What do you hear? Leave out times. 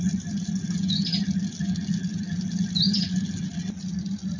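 Steady low hum with a faint watery hiss, the sound of reef-aquarium pumps and running water.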